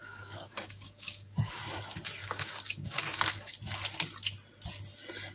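A bare hand squishing and kneading raw minced chicken mixed with soaked oats in an enamel bowl, giving soft, irregular squelches.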